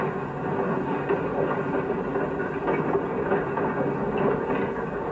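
Railroad freight car loaded with steel pipe rolling along yard track after coming down the hump: a steady rolling noise of wheels on rail with scattered clicks.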